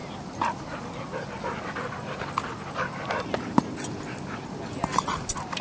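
Several dogs playing and chasing one another, making short, scattered vocal sounds that come more often near the end, with people talking in the background.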